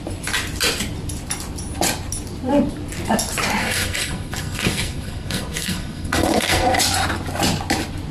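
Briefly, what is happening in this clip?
Hand scraper working over old plaster and stone at a hearth: a run of short scrapes and clicks.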